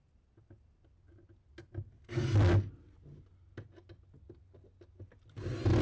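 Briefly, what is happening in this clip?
Cordless drill/driver driving screws into the freezer's sheet-metal bracket.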